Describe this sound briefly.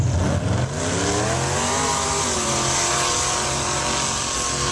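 Lifted pickup truck's engine rumbling low.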